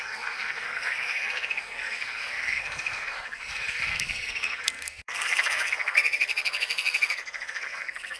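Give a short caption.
A chorus of green water frogs croaking, many calling at once.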